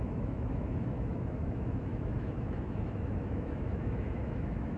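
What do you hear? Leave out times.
Steady outdoor ambient noise: an even low rumble with no distinct sounds standing out.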